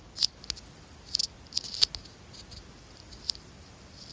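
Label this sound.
touchscreen taps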